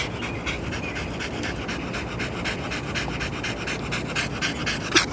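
Small dog panting faintly and rapidly, about four breaths a second, with two brief louder noises near the end.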